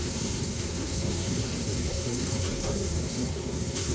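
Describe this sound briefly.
Abalone, scallop adductors and asparagus sizzling in butter on a steel teppanyaki griddle.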